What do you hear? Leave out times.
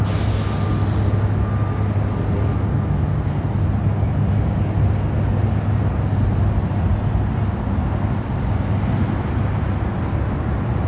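Peterbilt 520 front-loader garbage truck's diesel engine running steadily.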